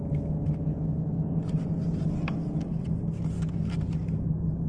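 Steady low hum of a car's cabin on the move, with a few light clicks over it.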